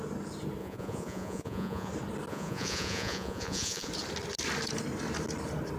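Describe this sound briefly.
Steady low rumble.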